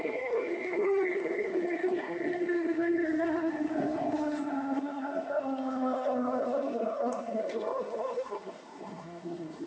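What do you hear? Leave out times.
Seibu 2000 series electric train running, its traction-motor whine falling steadily in pitch as the train slows.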